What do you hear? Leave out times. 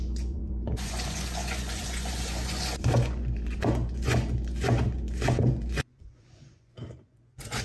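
Kitchen prep.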